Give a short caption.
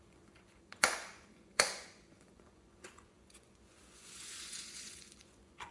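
Plastic flower-shaped compartment case being handled, giving sharp plastic clicks.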